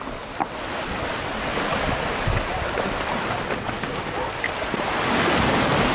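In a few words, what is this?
sea waves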